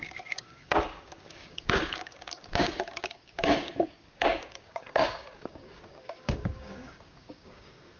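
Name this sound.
wood chopping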